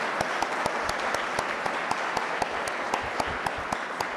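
Audience applauding: many hands clapping together in a dense patter that slowly thins toward the end.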